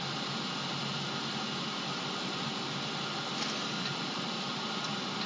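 Steady drone of a C-130's four Allison T56 turboprop engines and rushing air, heard inside the flight deck during the landing flare just above the runway.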